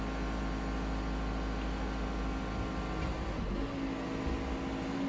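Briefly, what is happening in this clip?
Manitou MRT rotating telehandler's diesel engine running with its hydraulics under load as the stabiliser legs lower onto the ground and the machine levels itself on auto.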